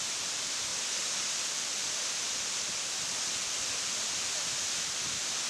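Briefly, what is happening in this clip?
Two waterfalls pouring down rock ledges into a plunge pool: a steady, even rush of falling water with a bright hiss and no change in level.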